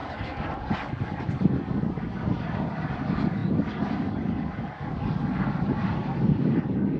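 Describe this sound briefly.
The turbine engine of a radio-controlled T-45 Goshawk model jet running in flight: a steady whine over rushing air.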